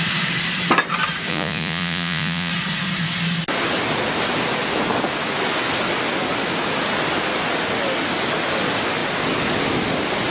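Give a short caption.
A steam locomotive hissing over a steady low hum.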